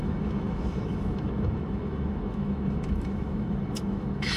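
Steady low hum of a car's engine and road noise heard inside the cabin, with a short breathy exhale near the end.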